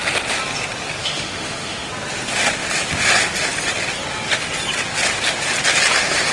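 Dry leaf litter rustling and crackling in irregular bursts as macaques scuffle and shift about on the ground, with a few sharper crackles near the end.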